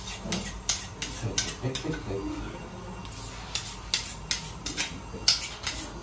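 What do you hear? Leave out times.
A large kitchen knife being sharpened by drawing it against another knife's blade.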